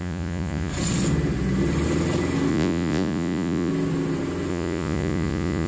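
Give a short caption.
Suzuki GS1000's air-cooled inline-four engine, not yet fully warmed up, idling.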